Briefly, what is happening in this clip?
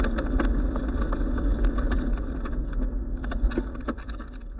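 Riding noise picked up by a bicycle-mounted camera: a steady low rumble and wind on the microphone, with frequent small rattles and knocks as the bike rolls over the pavement.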